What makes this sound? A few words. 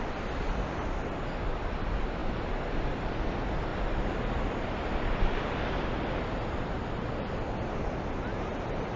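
ocean surf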